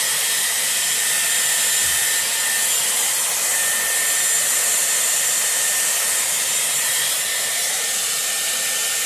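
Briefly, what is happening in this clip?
Dyson Airwrap with its round brush attachment running steadily: an even rush of blown air with a faint, steady high whine from the motor.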